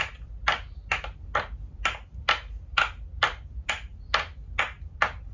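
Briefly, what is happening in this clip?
Wooden kendama ball clacking on the wooden cups as it is tossed and caught.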